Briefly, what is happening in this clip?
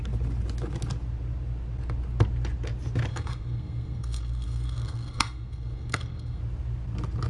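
Scattered light clicks and taps of a small screwdriver and fingertips working on a MacBook Pro's logic board screws and connectors, over a low steady hum.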